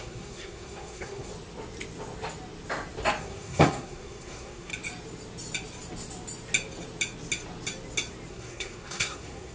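Cutlery clicking and tapping against a plate during a meal: a few heavier knocks, then a run of short sharp clicks about two a second.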